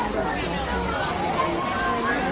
Feira Carcavelos, Portugal - busy morning in flea market
It´s a busy Thursday morning selling clothes and goodies.
Wandering around the area.
Recorded with Zoom H6.